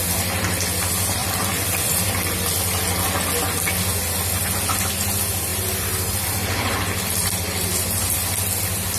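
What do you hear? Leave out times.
Layered pathir peni pastry deep-frying in oil in a steel kadai: a steady sizzling hiss over a low steady hum.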